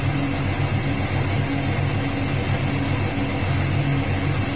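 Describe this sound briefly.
Castor C314 front-loading washing machine running, its motor giving a steady low hum as the drum turns the laundry during a cotton wash.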